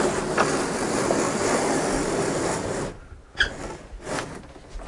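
A steady rushing hiss for about three seconds, then a few light clicks as the metal latch on the boat's overhead hardtop section is twisted open.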